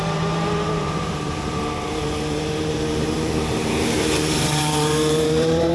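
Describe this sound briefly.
Several motorcycles riding through a hairpin bend one after another. Their engines rise in pitch as they accelerate out of the corner, with gear changes, and fall away as they pass.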